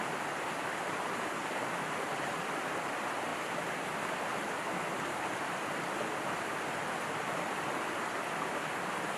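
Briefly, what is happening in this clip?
Mountain stream rushing steadily over rocks.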